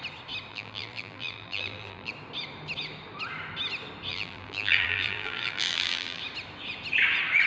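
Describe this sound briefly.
Budgerigars chirping in a steady stream of quick small calls.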